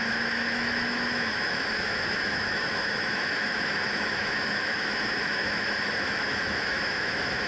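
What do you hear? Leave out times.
Loud, steady wind rush over a helmet-mounted action camera on a motorcycle at road speed, with the engine note underneath.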